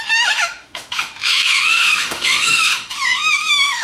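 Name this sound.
fox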